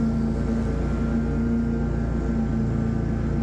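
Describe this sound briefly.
Ride-on lawn mower engine running steadily while mowing: an even drone that holds one pitch throughout.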